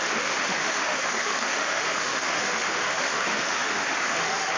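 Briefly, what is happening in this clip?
Large theatre audience applauding, a dense, unbroken sound of many hands clapping at a steady level.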